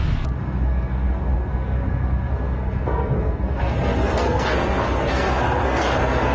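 Side curtain of a curtain-side trailer being slid open along its top rail, the runners rolling and clattering, busier and louder from about three and a half seconds in. A steady low hum runs underneath.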